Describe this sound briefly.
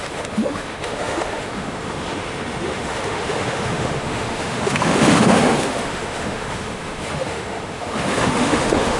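Surf washing onto a seashore.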